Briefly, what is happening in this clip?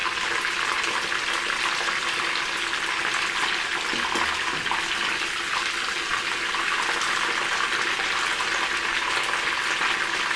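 Panko-breaded chicken cutlets frying in hot oil in a pan.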